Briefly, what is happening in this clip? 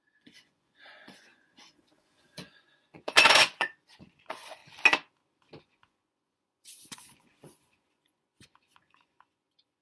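Scattered small clicks and rustles of hands handling a small cigar.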